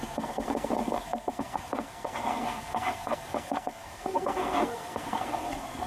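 Sticky two-component polyester putty being mixed and spread with a plastic ruler, making irregular wet clicks and smacks over a faint steady hum.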